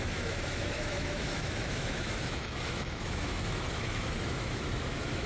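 Steady road traffic noise on a rain-wet street, with a low engine rumble.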